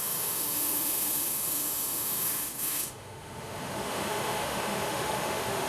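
Homemade drum thickness sander running, its sanding drum grinding across a plywood board fed through on the conveyor belt. A loud hiss for about three seconds, then a brief dip, then the machine runs on steadily with a hum.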